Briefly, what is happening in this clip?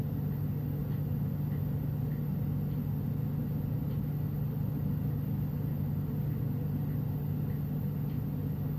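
Glass-working torch burning with a steady low roar and hum.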